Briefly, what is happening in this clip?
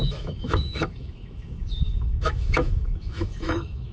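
Clicks of buttons on a Minn Kota Ultrex trolling motor's foot pedal pressed by hand, with a few short high beeps, over low wind and water noise. No motor hum follows: the prop is not turning, a fault traced to a burnt, split wire to the motor's brush.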